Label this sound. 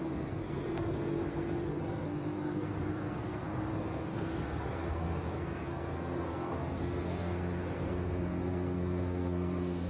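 traffic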